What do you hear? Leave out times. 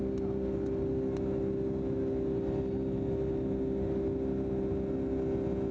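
Airliner's turbine jet engines at takeoff thrust, heard from a cabin seat beside the engines: a loud, steady roar with a strong droning hum through the takeoff roll and climb-out.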